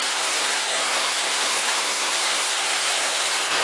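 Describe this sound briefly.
Water pouring and splashing from the buckets of Asakura's wooden triple waterwheel as it turns, and churning in the channel below: a steady rushing that shifts in tone a few times.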